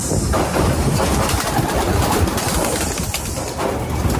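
Racing pigeons cooing around the loft, over a steady rush of wind on the microphone.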